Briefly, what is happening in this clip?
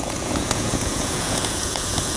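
Lotus root slices deep-frying in oil in a skillet: a steady sizzle with a few sharp clicks spread through it.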